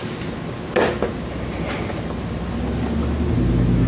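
Plastic quadcopter propeller pressed down onto its motor shaft: one sharp click about a second in, with a softer tick just after. A low hum rises near the end.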